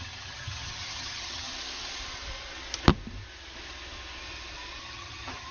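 Frozen stir-fry vegetables sizzling in a hot frying pan, with a dull thump about half a second in and a sharp knock a little past halfway, after which the sizzle is quieter.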